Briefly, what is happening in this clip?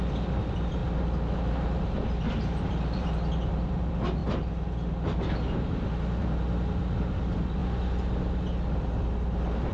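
Claas Dominator 96 combine harvester running, in clips cut together. First there is a steady hum as its unloading auger pours grain into a trailer.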